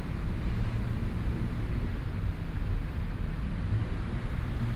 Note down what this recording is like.
Train traveling through, Sony PCM D50 + Soundman OKM II